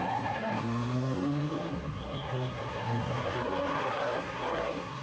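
BMW drift car's engine revving, its pitch rising and falling, while the spinning rear tyres squeal and skid through a smoky drift.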